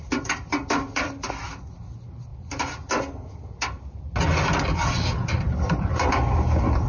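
Short clicks and rustles of a length of electrical wire being handled and pulled off a loose coil. From about halfway a steady rushing noise with a low rumble joins in.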